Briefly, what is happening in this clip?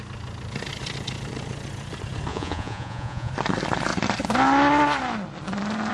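Volkswagen Golf's engine revving up and down through a long hose fitted to its exhaust tailpipe, the exhaust note rising and falling in pitch with the revs.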